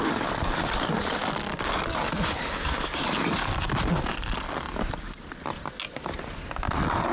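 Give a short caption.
Skis and ski poles scraping and crunching on snow, with the rustle of a ski jacket.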